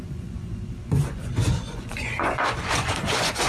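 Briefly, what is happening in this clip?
Packing material being handled in a cardboard shipping box: foam blocks rubbing and scraping against cardboard, with plastic rustling.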